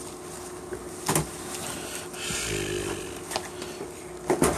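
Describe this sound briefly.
Handling noise from a nylon load-bearing vest and its pouches being moved about.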